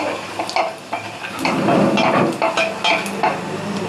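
Wooden spatula stirring and scraping in a small stainless steel pan, with irregular clinks, while cashews and raisins sizzle in ghee.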